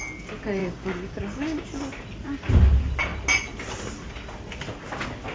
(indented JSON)
{
  "title": "Severodvinsk, Russia - shop TSIRKULNY",
  "date": "2013-01-06 16:06:00",
  "description": "shop TSIRKULNY.\nМагазин \"Циркульный\", атмосфера.",
  "latitude": "64.55",
  "longitude": "39.78",
  "altitude": "8",
  "timezone": "Europe/Moscow"
}